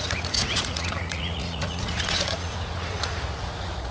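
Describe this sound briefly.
Field ambience at dawn: faint bird calls over a low steady hum.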